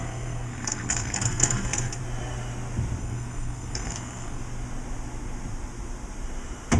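A metal lathe's three-jaw chuck being handled and turned by hand, giving scattered light clicks, with a sharper click near the end, over a steady low hum.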